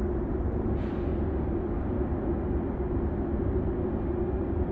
Railway station, Praha, Czechia - (84 BI) Nook with a pigeon
Binaural recording of a nook in a railway station. Room tone ambience with a pigeon flying in the middle and some people walking.
Recorded with Soundman OKM on Zoom H2n